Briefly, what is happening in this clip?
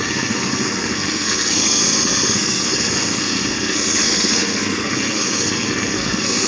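Water-well drilling rig running steadily: the engine and motor driving the drill and mud pump hum without a break.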